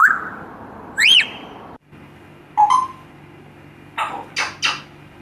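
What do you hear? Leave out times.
African grey parrot whistling.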